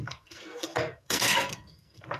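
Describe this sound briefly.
Dishes being washed by hand in a plastic bowl of soapy water.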